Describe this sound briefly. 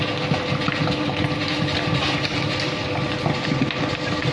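Electric dough mixer running steadily, its motor humming with a few constant tones while the hook kneads white bread dough in a steel bowl.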